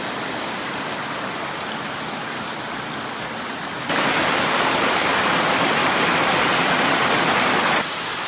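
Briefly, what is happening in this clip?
Running water of a shallow rocky stream: a steady rushing hiss.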